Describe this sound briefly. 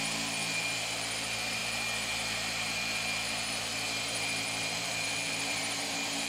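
Rupes machine polisher with a foam pad running continuously against a car's painted door during the finishing polish of a paint correction: a steady motor whine with a high tone, its lower hum shifting slightly in pitch now and then as the pad is pressed and moved over the panel.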